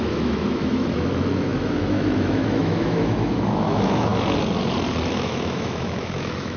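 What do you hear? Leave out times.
A pack of clone-engine dirt karts, small single-cylinder four-stroke engines, buzzing at full throttle as they accelerate under the green flag.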